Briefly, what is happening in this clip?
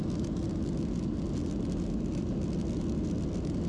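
Steady low rumble inside an airliner cabin, the jet engines running at taxi power as the plane rolls along the taxiway.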